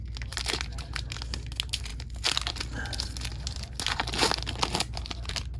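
Foil wrapper of a Pokémon TCG booster pack crinkling and being torn open by hand: a fast run of crackles with louder bursts in the middle and near the end.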